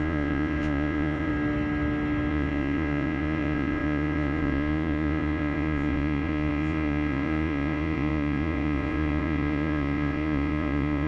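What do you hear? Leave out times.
Airbus A320 cabin noise in the climb after takeoff. The wing-mounted IAE V2500 turbofan runs at climb power as a steady drone, with several held whining tones over an even low rush of air.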